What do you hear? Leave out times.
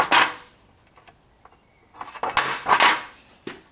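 Short bursts of metal scraping and clatter from an aluminium fan shroud plate and hand tools being worked and moved on a workbench.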